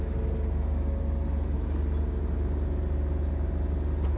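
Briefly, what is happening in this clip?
Mini excavator's diesel engine running steadily under hydraulic load, with a few sharp knocks from the bucket working the concrete.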